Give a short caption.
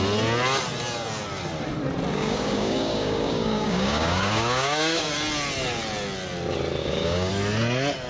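Motorcycle engine revving up and down again and again.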